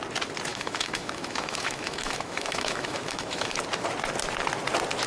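Wood fire in a fireplace crackling, with irregular sharp pops and snaps from the burning logs and embers over a soft hiss; the loudest pop comes a little past the middle.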